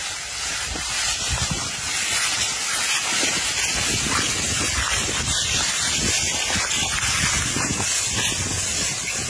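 Wind blowing across the microphone, giving a loud steady hiss over an uneven low buffeting rumble.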